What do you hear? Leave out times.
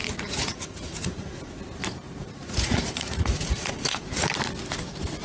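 Thin folded paper instruction leaflet being unfolded and smoothed out by hand, crinkling and crackling.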